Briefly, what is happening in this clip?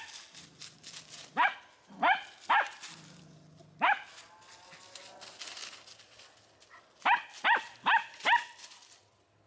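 Puppies yapping: short, high-pitched barks in quick runs of two to four, starting and stopping again and again.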